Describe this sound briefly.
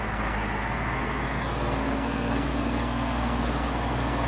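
Old MAN diesel lorry's engine running loud and steady under load as the truck pushes through deep mud, its pitch shifting a few times.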